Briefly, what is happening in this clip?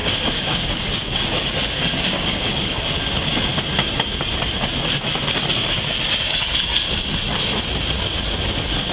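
Freight train of empty rack flatcars and boxcars rolling past, a loud, steady rumble and clatter of steel wheels on the rails, with a steady high ringing tone above it.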